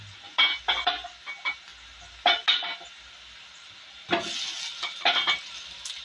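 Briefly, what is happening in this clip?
Spatula knocking and scraping in a kadhai of onion tempering frying in oil, a few sharp clacks over a light sizzle.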